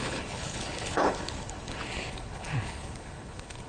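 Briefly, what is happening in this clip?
A wire grill brush scrapes across metal grill grates in a few short strokes.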